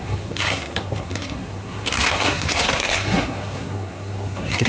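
Knife slicing through a baked red velvet cheesecake brownie: faint crunching, scraping strokes of the blade through the crust and the paper beneath, the longest cluster about two seconds in, over a steady low hum.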